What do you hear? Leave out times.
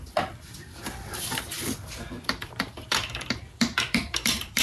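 Light taps of a small mallet seating the rebuilt camshaft oiler tube into its retainers on a Mercedes M117 V8's cylinder head.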